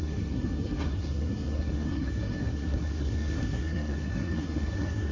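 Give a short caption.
Boeing 737-700's CFM56-7B turbofan engines at takeoff thrust during the takeoff roll and climb-out, heard from inside the cabin over the wing: a loud, steady low rumble with steady whining tones above it.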